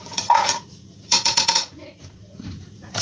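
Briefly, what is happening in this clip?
Metal spoon stirring sesame and oil in a plastic cup, scraping and clicking against its sides in several quick bouts of strokes.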